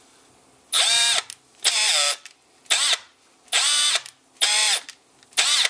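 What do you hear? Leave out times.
Electric drill run in a string of short trigger bursts, each spinning up and stopping.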